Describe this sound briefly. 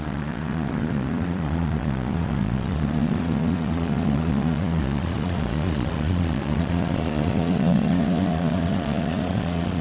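Boeing 777-300ER's GE90-115B jet engines rumbling in a flyover.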